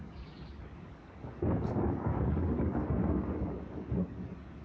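Thunder: a sudden loud rumble breaks out about one and a half seconds in, stays loud for a couple of seconds and dies away.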